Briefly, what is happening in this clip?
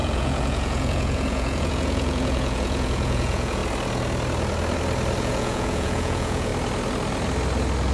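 Belarus tractor's diesel engine running steadily under load while it drives a thresher, with the thresher's constant rushing noise over it as straw is fed in.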